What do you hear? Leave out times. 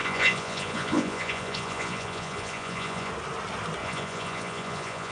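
Steady rain falling, an even hiss.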